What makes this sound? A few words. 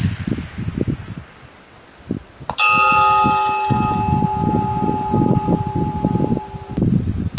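rifle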